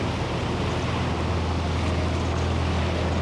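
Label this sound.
boat engine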